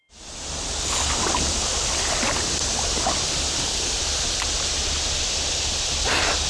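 Steady hiss of flowing creek water, starting abruptly about a third of a second in, with a few faint clicks scattered through it.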